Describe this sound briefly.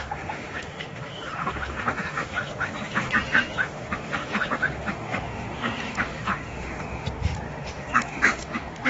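A flock of white domestic ducks quacking in many short, repeated calls, with chickens calling among them.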